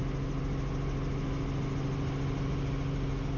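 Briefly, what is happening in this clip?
Helicopter in flight: a loud, steady drone of engine and rotors with a constant low hum that does not change.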